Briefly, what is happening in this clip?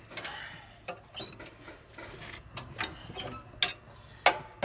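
Irregular knocks, clicks and clanks of hand tools working on metal parts of a zero-turn mower's steering linkage while its steering dampener is being removed.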